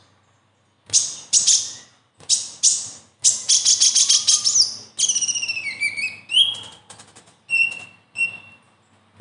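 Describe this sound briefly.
Male kolibri ninja (Van Hasselt's sunbird) singing its besetan: high, sharp chirps in short bouts, broken by several long, fast trills of rapidly repeated notes.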